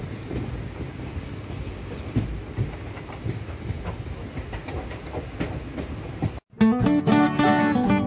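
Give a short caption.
A train running on the rails.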